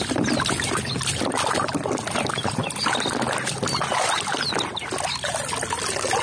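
Muddy water sloshing and splashing in a plastic basin as toy vehicles are swished and scrubbed through it by hand, with many small irregular splashes and clicks.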